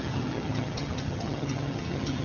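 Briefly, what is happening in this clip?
Road traffic with vehicle engines running, a steady low rumble.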